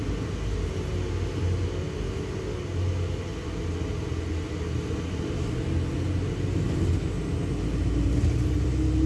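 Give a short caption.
Ride inside a LiAZ-6213 articulated city bus under way: the low rumble of the bus's engine and road noise, with a faint whine that rises and falls in pitch several times as the bus speeds up and slows.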